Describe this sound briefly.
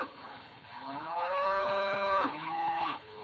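Cattle mooing: about four long, drawn-out moos, one after another.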